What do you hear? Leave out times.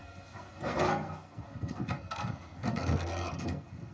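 Hydraulic excavator's diesel engine running steadily while its bucket pushes and scrapes against boulders.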